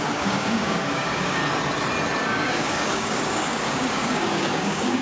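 Steady loud rushing noise on an indoor river raft dark ride: flowing water and ride machinery, with no rhythm or sudden events. A low rumble drops away just after the start.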